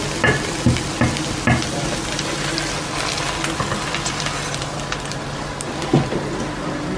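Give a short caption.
Freshly fried potato rösti sizzling faintly in the hot pan while it is slid out onto a plate with a wooden spatula.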